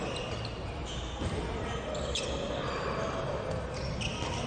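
Badminton hall sounds: a few sharp shuttlecock hits and short high shoe squeaks on the wooden court floor, over background voices echoing in the hall.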